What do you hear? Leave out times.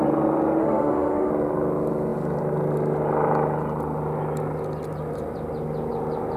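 Airbus EC-145 twin-turbine helicopter taking off and climbing.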